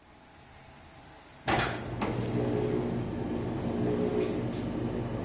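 Electric guy-rod bending machine: a loud clunk about a third of the way in as it starts, then its motor and gearbox running with a steady hum while the turntable bends a steel rod, and another clunk at the very end.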